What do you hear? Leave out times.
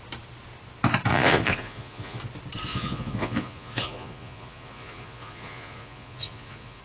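Small steel transmission parts (gears, snap rings and washers) clinking and scraping as they are worked off a gear shaft with hand tools: scattered sharp clicks.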